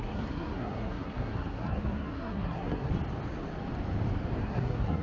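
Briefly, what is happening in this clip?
City street traffic: cars and buses running along a shopping street, a steady low rumble with no single event standing out.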